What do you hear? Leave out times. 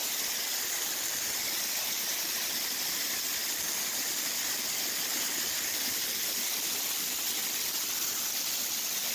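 Small waterfall splashing down over rocks into a rocky stream: a steady rush of falling water.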